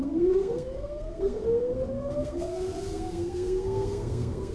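Kintetsu 3200 series electric train accelerating away, its VVVF inverter and traction motors giving a whine of several tones that rises steadily in pitch, stepping up sharply about half a second and one and a half seconds in, over the low rumble of the running gear.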